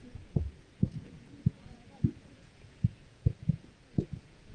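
Soft, irregular thuds of footballs being kicked during shooting practice, roughly two a second.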